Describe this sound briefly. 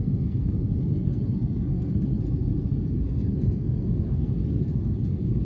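Jet airliner cabin noise in flight, heard from a window seat: a steady, loud low rumble of engines and airflow.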